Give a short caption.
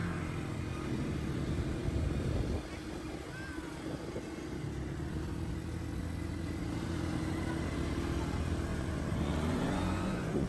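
A motor vehicle engine running, its pitch rising and falling a couple of times.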